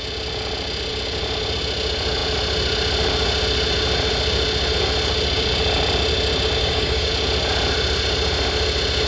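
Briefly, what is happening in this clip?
Small lathe running steadily while 1200-grit paper is held against the spinning nickel silver male ferrule of a bamboo fly rod, sanding it down to size for a slide fit.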